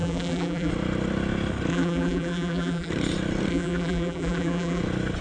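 Motorbike engine running at steady high revs. The note breaks off briefly about one and a half, two and a half and three and a half seconds in, then drops away near the end, with wind rush underneath.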